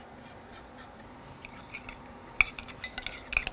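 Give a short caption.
A metal spoon stirring thick ranch dressing in a glass mixing bowl.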